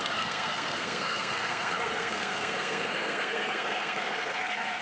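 O-gauge model steam locomotive and freight boxcars running past on three-rail track, with a steady mechanical running noise from the wheels and motor.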